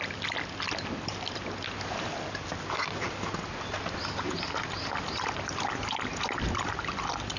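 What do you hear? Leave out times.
Shiba Inu lapping water from a stainless steel bowl.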